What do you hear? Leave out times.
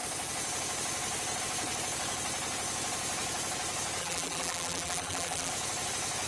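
Band sawmill running steadily as a squared log is fed through its blade: a loud, even mechanical din with a constant high tone over it.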